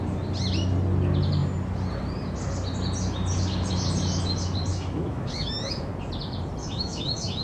Albany, Carmel ave. - barking dog and birds - Albany, Carmel ave.
my old neighbours would leave their dog to go insane inside his cage for hours, poor animal, apparently things are better now, but I left, I didn't like Albany at all.... most annoying sounds - part 3.